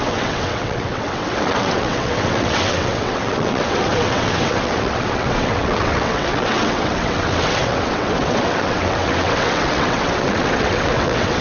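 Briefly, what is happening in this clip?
Choppy water and wave wash splashing, with wind buffeting the microphone, under a faint low hum from the engines of a Sunseeker Manhattan 63 motor yacht running past.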